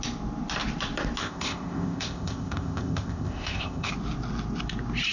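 Light, irregular clicks and scrapes of a metal measuring spoon and a table knife knocking against each other and a plastic tub while cocoa powder is scooped and levelled off.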